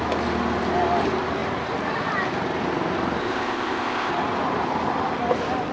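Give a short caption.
Steady road traffic noise from passing cars and motorbikes.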